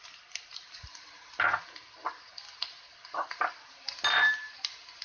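Metal slotted spatula knocking and scraping against a kadhai while stir-frying noodles: a handful of separate clanks, the loudest about four seconds in with a short metallic ring.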